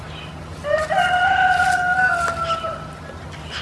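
A single long animal call about a second in: one held note with a short rising start, lasting about two seconds and dipping slightly in pitch before it stops.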